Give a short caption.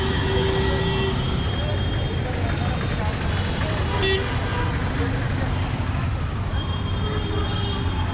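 Busy city street traffic: engines running with a steady low rumble, and many short horn toots from the passing vehicles throughout.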